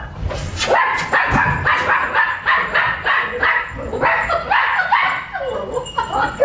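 A tiny puppy yapping over and over in short, high yips, about two or three a second, starting about half a second in.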